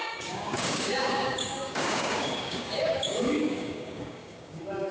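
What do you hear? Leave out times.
A badminton rally.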